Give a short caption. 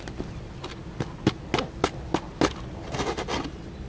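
Close handling noise.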